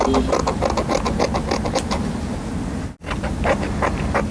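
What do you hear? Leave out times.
Scissors snipping through fabric in quick, irregular cuts.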